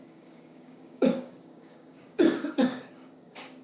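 A man coughing three times in quick succession, then once more faintly, after inhaling a strong hit from a vape box mod set at 4.5 volts on a 1.5-ohm atomizer.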